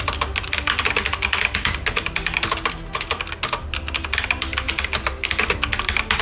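Computer keyboard typing: rapid runs of keystrokes as a shell command is entered, stopping shortly before the end.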